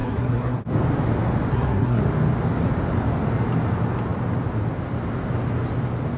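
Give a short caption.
Steady low hum and background hiss, with a fast, even, high-pitched trill like a cricket's running throughout.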